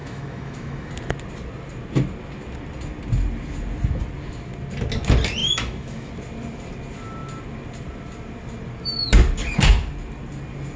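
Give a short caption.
Interior closet door being handled.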